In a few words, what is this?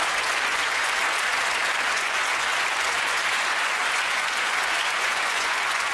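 applause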